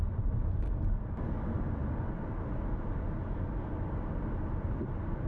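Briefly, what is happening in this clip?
Steady low rumble of a motor vehicle driving, with road noise.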